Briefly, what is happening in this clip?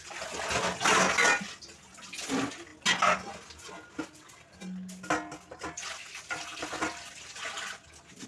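Steel cookware handled on a gas stove: a steel bowl set down over a cake dish as a lid, with a few sharp metal clinks among stretches of hissing, rustling noise.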